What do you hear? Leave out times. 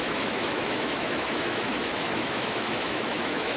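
Heavy rain pouring steadily.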